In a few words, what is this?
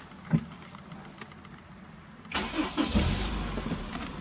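car engine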